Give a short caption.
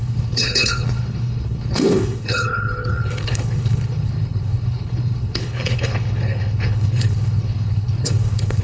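Metal parts of a Hydra-Matic transmission clinking and knocking as they are fitted by hand: the torus is slid onto its shaft and its centre nut is started. Scattered sharp knocks.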